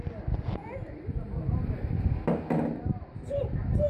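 Indistinct voices over a low rumble, with a sharp knock about two and a half seconds in. Near the end a small child's long, high-pitched cry begins.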